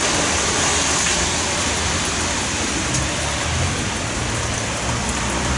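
Steady rain falling, an even hiss with scattered faint ticks. A low hum comes up about halfway through.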